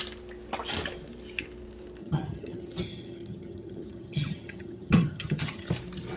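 Scattered light clicks and knocks of kitchen utensils against a small pot and dishes, with one louder knock about five seconds in, over a steady low hum.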